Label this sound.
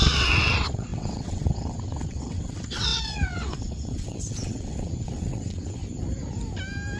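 kitten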